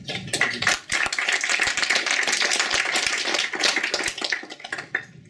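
An audience applauding for about five seconds, then dying away.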